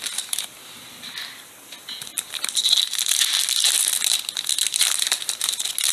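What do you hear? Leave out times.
Foil wrapper of a Pokémon trading card booster pack crinkling and tearing as it is opened by hand. A few light rustles come first.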